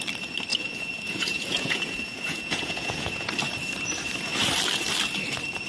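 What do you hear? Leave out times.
Dry leaf litter rustling and crackling with small irregular snaps, as hands search the forest floor for mushrooms and pull one from the soil.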